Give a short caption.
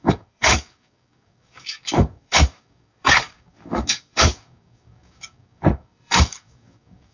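A long-handled shovel digging into dry, hard-packed dirt as hard as concrete.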